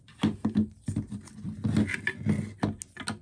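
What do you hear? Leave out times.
Rubbing, scraping and light knocks of a plastic fuel tank being handled while a rubber fuel line is drawn out through its neck.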